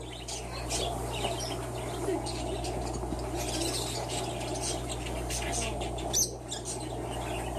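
Pet-shop background of birds chirping and squawking over a steady low hum, with two short, louder sharp sounds: one just after the start and one about two-thirds of the way through.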